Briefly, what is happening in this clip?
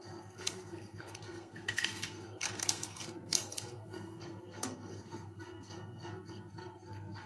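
A metal spoon scraping and knocking against a metal pan while scooping out thick fudge mixture, in four short clusters of scrapes and taps separated by quieter pauses. A faint steady hum lies underneath.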